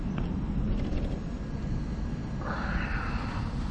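Steady low outdoor rumble, with a single sharp click about half a second in and a brief hiss near the three-second mark.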